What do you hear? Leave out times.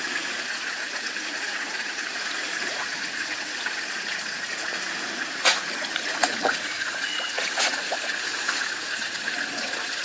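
Water trickling steadily into a pond, with scattered sharp slaps and pops at the surface as sturgeon and carp take floating food pellets.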